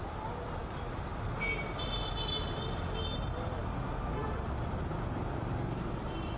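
Busy street traffic: a steady, loud rumble of vehicles, with a horn sounding about one and a half seconds in and another short horn blast near the end.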